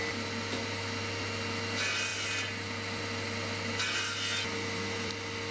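Radial arm saw running with a steady motor whine, its blade cutting through wood twice, at about one and a half and three and a half seconds in, each cut a brief louder, brighter rasp over the motor.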